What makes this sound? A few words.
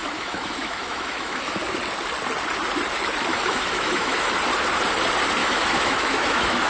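waterfall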